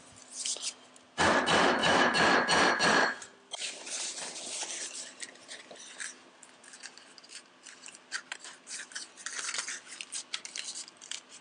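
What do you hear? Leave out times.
Leather and small rivet hardware being handled on a workbench: scattered light clicks, taps and scraping over a faint steady hum.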